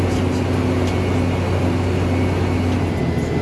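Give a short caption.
Steady cabin noise of a Boeing 717 in cruise, heard inside the cabin: a deep drone from its rear-mounted turbofans under a continuous rush of air.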